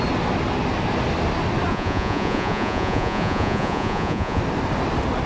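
Niagara's Horseshoe Falls: a loud, steady rush of water pouring over the brink and churning through the rapids above it, with no change from start to end.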